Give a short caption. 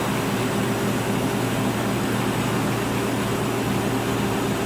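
Dispenser napkin paper folding machine running, a steady mechanical drone with a few fixed tones.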